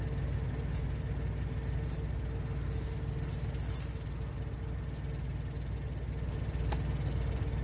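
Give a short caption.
Steel tire chains clinking and rattling in several short bursts as they are draped over and hooked around a semi truck's dual drive tires, over the steady low rumble of an idling truck engine.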